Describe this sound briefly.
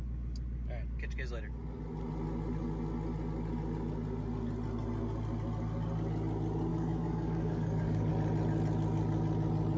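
A 2000 Pontiac Firebird Trans Am's LS1 5.7-litre V8 idling steadily through an SLP LM1 exhaust as it warms up after a cold start.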